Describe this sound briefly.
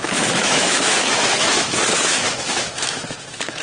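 Plastic trash bags and food packaging crinkling and rustling as hands rummage through them, a dense crackling with a few brief pauses.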